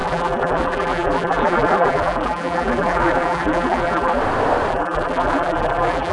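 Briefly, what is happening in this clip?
Airbus A350's Rolls-Royce Trent XWB turbofans on final approach.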